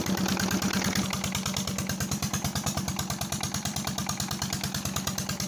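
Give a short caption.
Single-cylinder Peter diesel engine running steadily with an even firing beat while driving a water pump, its fuel injector nozzle plunger newly replaced.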